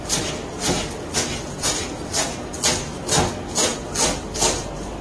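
Kitchen knife chopping fresh parsley on a wooden cutting board: a steady series of sharp taps, about two a second, getting a little quicker toward the end.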